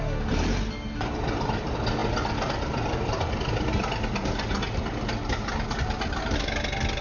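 Engine of an antique American LaFrance fire engine idling, with a rapid, uneven ticking rattle.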